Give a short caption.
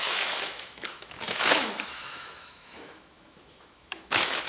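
A paper takeaway bag rustling and crinkling as it is handled.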